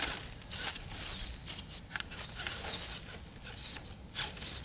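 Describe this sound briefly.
Electric drive motor and gearbox of a radio-controlled rock crawler whining in short, irregular stop-and-go bursts as the throttle is worked, with its tyres scrabbling on rock.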